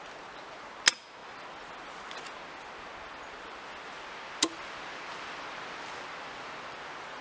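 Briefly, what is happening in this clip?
Four sharp knocks, metal on wood, from a hand axe striking spruce sprigs and logs while the sprigs are laid into a log bed. The first knock rings briefly. A steady rustling hiss of handled spruce branches runs between the knocks.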